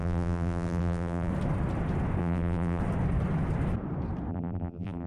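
Steady rushing outdoor noise, heaviest in the low end, of the kind made by wind on the microphone or distant falling water. About four seconds in it cuts abruptly to a quieter, duller hiss with a few faint ticks.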